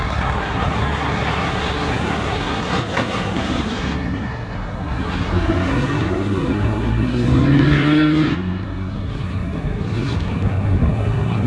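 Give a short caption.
Engines of classic Chevrolet C10 pickup trucks running and revving across several cut-together shots.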